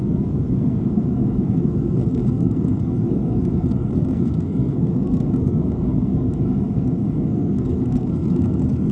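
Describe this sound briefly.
Steady low rumble of an airliner in flight, the engine and airflow noise heard from inside the cabin, unchanging throughout.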